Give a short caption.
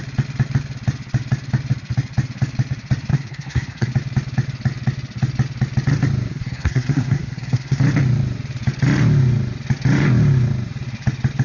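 Modified Honda Supra underbone motorcycle's single-cylinder four-stroke engine, its head fitted with Honda Sonic 150 valves, running on the stand. It idles with an uneven, pulsing beat.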